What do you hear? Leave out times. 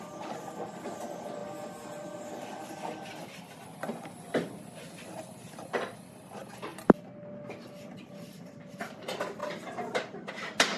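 Taps and scratches of a pencil and steel square marking pine beams.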